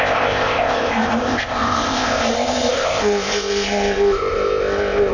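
Toyota GR Yaris Rally1's turbocharged four-cylinder rally engine at full throttle, its pitch climbing, then dropping sharply about three seconds in and holding steady.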